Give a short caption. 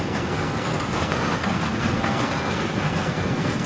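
A railway train rolling steadily past for about half a minute, its wheels clicking over the rail joints.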